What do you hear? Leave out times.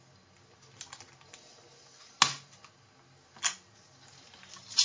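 Small clicks and taps from a laptop's metal heatsink and fan assembly being handled, set down and lifted on the motherboard while seating it on fresh thermal paste.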